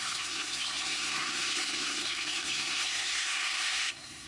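Carp steaks sizzling in hot oil in a steel pot: a loud, steady hiss that starts suddenly as a piece goes into the oil and cuts off about four seconds in.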